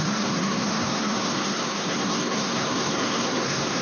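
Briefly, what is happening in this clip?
Lionel model trains running on three-rail steel track: a steady noise of metal wheels rolling and electric motors running.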